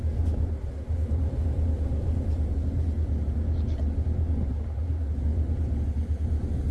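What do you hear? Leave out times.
Ship's engine running with a steady low drone while the vessel is underway.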